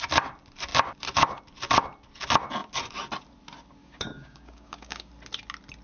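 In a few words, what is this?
cooking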